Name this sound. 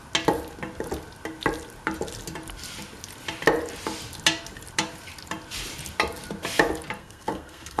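stirring pan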